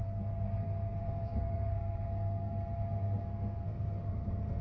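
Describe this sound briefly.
Cabin noise of a moving train.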